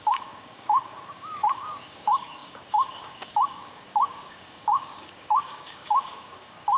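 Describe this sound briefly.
White-breasted waterhen calling.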